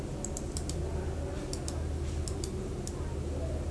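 Irregular clicking of a computer mouse and keyboard as a game is played, about a dozen light clicks in small clusters, over a steady low hum.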